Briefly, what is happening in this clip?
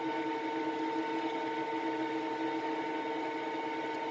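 Metal lathe running at about 280 RPM with a diamond knurling tool's hardened wheels rolling against the turning metal workpiece: a steady machine hum with several held whining tones.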